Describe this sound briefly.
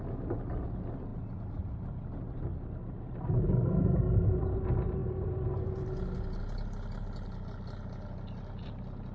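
Outboard motor of a small river boat running steadily.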